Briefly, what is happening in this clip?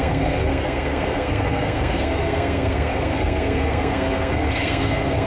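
Bus engine and running noise heard from inside the passenger saloon: a steady hum and rumble as the bus drives.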